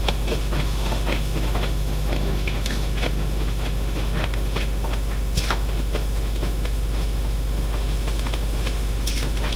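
Close-up chewing and biting of crispy fried chicken, with many small irregular crunches and one sharper crunch about five and a half seconds in, over a steady low electrical hum.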